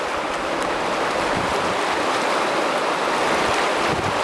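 River rapids rushing steadily, whitewater churning through standing waves, with wind noise on the microphone.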